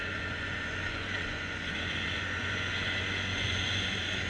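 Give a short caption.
ATV engine running steadily while riding along a gravel trail.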